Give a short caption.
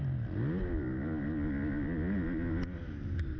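Motocross bike engine heard from on board, revving up and dropping back over and over through gear changes and corners.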